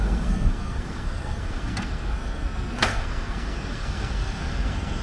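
Street traffic: passing cars giving a steady low rumble with tyre noise. Two short sharp clicks stand out, about one and a half and two and a half seconds in, the second the louder.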